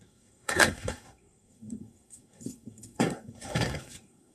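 Stainless steel dishes clinking and clattering: a steel plate scraped and tapped against a steel pot, and the pot set down on a steel platter. Two louder bursts of clatter come about a second in and after three seconds, with light clinks between them.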